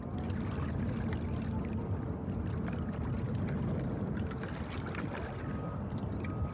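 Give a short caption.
Harbour ambience: a steady low rumble of vessel engines, with faint steady tones and water splashing.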